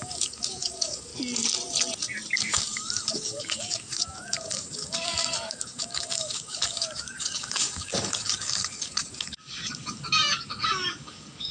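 Short animal calls repeated about twice a second, with scattered clicks. The sound cuts out suddenly about nine and a half seconds in, and fainter chirping follows.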